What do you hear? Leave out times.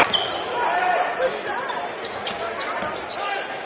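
Basketball game sound in an arena: a ball bouncing on the hardwood court.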